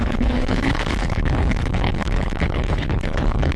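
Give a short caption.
Motorcycle engine heard from an onboard camera at racing speed, under heavy wind rush on the microphone.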